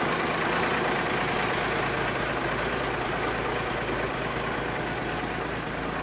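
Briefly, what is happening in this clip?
1986 Peterbilt 310 garbage truck's diesel engine idling steadily.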